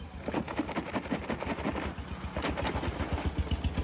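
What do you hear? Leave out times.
Raw green guava pieces and mustard sauce being shaken hard in a capped plastic jar, a fast rattling and sloshing in two bouts.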